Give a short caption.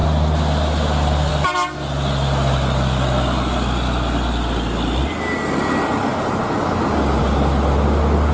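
Heavy diesel truck engines labouring up a steep climb, a steady low drone that changes abruptly several times as one truck gives way to the next.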